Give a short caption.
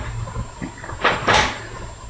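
Trading cards being handled on a wooden table: scattered light clicks and short crinkly rustles.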